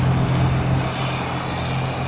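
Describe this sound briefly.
Electric motor and propeller of a small RC model airplane whining as it flies past, the whine sliding up and down in pitch.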